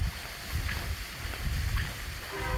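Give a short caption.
Wind buffeting a handheld phone microphone in low, gusty rumbles.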